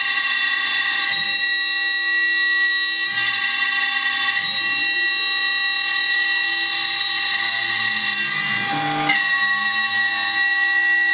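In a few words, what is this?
CNC router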